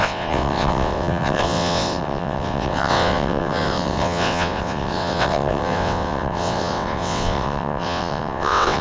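Light knocks and clicks as a person shifts about on a wooden catwalk: a cluster right at the start, one about one and a half seconds in, and a pair about five and a half seconds in. Near the end comes a loud, sharp breath through the nose.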